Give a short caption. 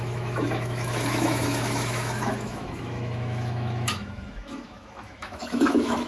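Toilet flushing.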